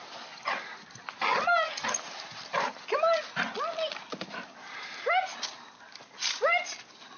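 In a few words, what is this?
dog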